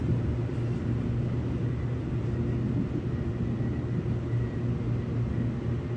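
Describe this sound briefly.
Seoul subway Line 4 train running at steady speed, heard from inside the car: an even rumble of wheels on rail with a low hum and a faint high steady tone over it.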